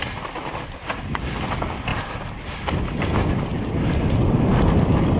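Wind rushing over the camera microphone as a mountain bike descends a dirt trail, with tyre noise and scattered clicks and rattles from the bike. The rush grows louder in the second half.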